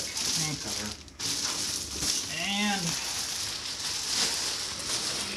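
Clear plastic bag crinkling and rustling as a PC case is pulled out of it, with brief voice sounds near the start and about two and a half seconds in.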